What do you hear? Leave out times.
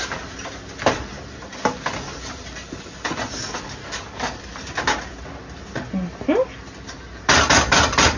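Wooden spatula stirring meat and vegetables in a nonstick pot: scattered clicks and scrapes.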